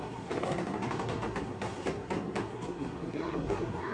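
Interior of a JR 201 series electric commuter train pulling away: a run of sharp clacks as the wheels pass over rail joints and points, then the chopper-controlled traction motors whining, rising steadily in pitch as the train accelerates.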